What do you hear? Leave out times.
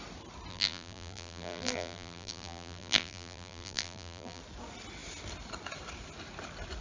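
Scattered small clicks and taps of hands handling small objects on a tabletop, half a dozen short sharp ones spread irregularly with quiet rustling between.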